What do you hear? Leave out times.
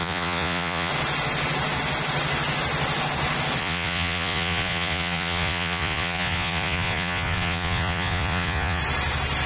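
Bandsaw sawmill running steadily, a low, even mechanical drone with a continuous hiss above it.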